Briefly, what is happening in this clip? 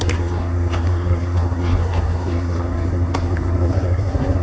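Close-miked chewing and mouth sounds of a person eating rice with stir-fried water spinach and omelette by hand: many small wet clicks and light crunches over a steady low hum.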